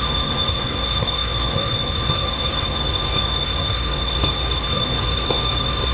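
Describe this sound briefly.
Steady in-flight cabin noise of a Cessna 172N: an even hum and hiss with a high, unchanging whine over it.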